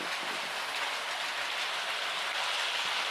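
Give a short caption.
OO gauge Hornby model trains running on the layout's track: a steady rushing hiss of wheels and motors with scattered clicks over rail joints.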